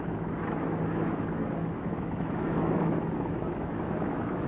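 Firefighting helicopter in flight: a steady rotor and engine drone over a broad rushing noise, its constant hum fading a little under halfway through as it moves away.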